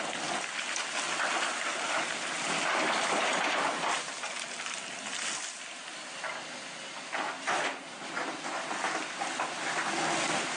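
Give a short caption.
Excavator bucket digging and scooping broken rock in a barge's hold, stones grinding and clattering against the steel bucket and each other, over the excavator's engine.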